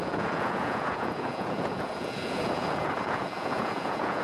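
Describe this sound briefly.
De Havilland Canada Dash 8-300 twin turboprop's engines running at takeoff power, a steady broad rumble, as it rolls down the runway and lifts off.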